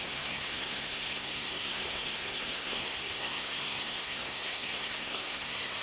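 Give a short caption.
Large horizontal band sawmill sawing lengthwise through a big log: a steady, high hiss of the blade cutting, with the machine running under it.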